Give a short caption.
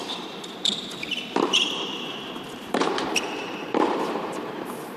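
A tennis rally on an indoor hard court.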